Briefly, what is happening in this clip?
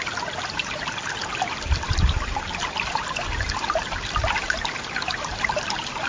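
Steady trickling of running water, heard as an even speckled hiss.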